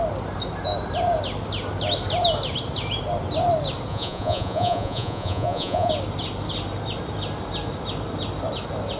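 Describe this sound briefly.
Spotted doves cooing.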